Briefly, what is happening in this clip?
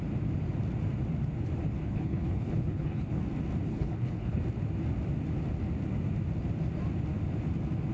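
Steady low rumble of a Boeing 747-400's engines and rushing airflow, heard inside the cabin during the climb after takeoff.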